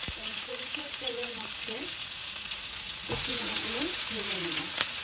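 Bottle-gourd skin strips, broccoli and peas sizzling in hot oil in a nonstick frying pan, a steady frying hiss that grows a little louder about three and a half seconds in.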